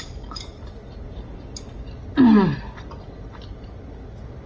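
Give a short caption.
Eating sounds of raw oysters being chewed: scattered short, wet mouth clicks and smacks.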